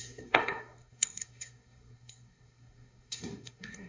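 Scissors snipping heat-resistant tape: a short rasp about half a second in, then a scattering of sharp little clicks and snips.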